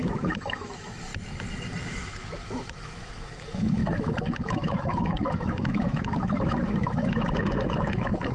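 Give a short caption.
Scuba diver breathing through a regulator underwater.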